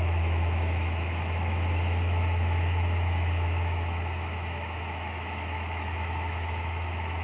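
Vehicle engines idling: a steady low drone over road hiss that eases a little about halfway through.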